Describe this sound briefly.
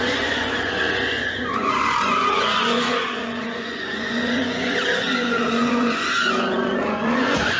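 A car drifting in circles, its tyres squealing in long wavering screeches over the revving engine.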